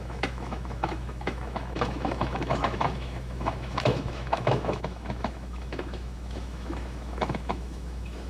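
Scattered irregular clicks and knocks, a few per second, with some louder ones about four and seven and a half seconds in.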